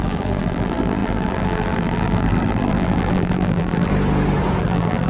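Engine of an off-road 4x4 running with a steady drone.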